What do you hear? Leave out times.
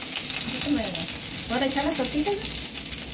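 Chicken pieces sizzling as they fry in oil in a skillet, a steady hiss.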